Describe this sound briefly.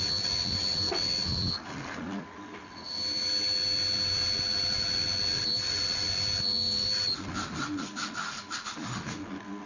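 Benchtop hollow-chisel mortiser boring into a softwood leg: two long plunges, each a loud steady high-pitched whine, with a short break between them.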